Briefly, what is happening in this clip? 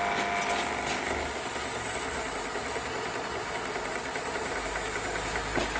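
Gas burner on a Rinnai stove hissing.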